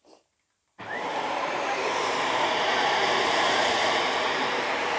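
Dyson vacuum cleaner switched on about a second in, its motor spinning up over half a second, then running steadily with air rushing through the hose and wand nozzle.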